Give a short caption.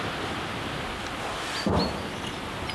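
Steady outdoor background hiss while a grey squirrel is skinned by hand on a flat stone, with a few brief clicks and clinks of handling.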